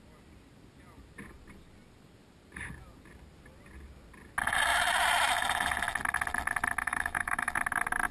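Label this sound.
winch servo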